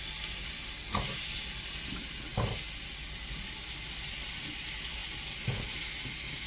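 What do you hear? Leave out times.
Hot oil sizzling steadily in a stainless steel pan of spices and tomatoes as raw potato chunks are dropped in, with about six soft knocks scattered through.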